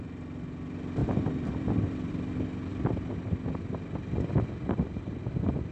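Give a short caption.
Small vehicle engine, likely an auto-rickshaw's, running steadily while driving, with the body rattling and knocking on a rough road.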